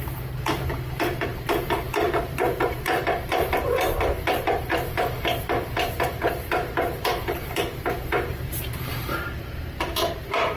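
Screwdriver tightening a self-tapping metal screw through the grill lid's handle into plastic: a faint run of light clicks, about three or four a second, that stops about eight and a half seconds in, then a couple more clicks near the end.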